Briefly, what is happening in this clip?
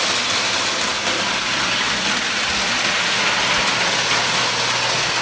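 Lionel O-gauge toy trains running on three-rail track.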